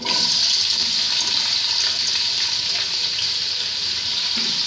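Sliced onions hitting hot oil with cumin seeds in an aluminium pot, starting a sizzle all at once about a quarter-second in that then runs steadily while they are stirred with a spatula: the start of frying the onions until golden.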